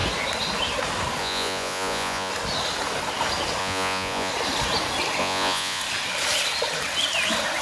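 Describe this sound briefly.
Forest stream running as a steady low hiss.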